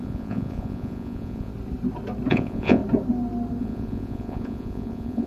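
Excavator's diesel engine running steadily, with two sharp knocks around the middle and a steady higher tone that joins in about halfway through.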